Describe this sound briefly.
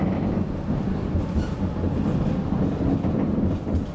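Tram running along the track, heard from inside the car: a steady low rumble of wheels on the rails with a few faint clicks.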